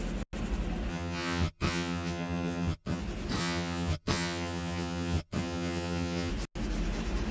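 Coloured pencil scratching on paper as it shades, in short bursts of strokes, over a steady low hum. The whole sound cuts out for an instant about every second and a quarter.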